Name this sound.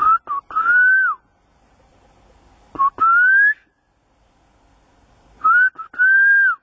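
whistle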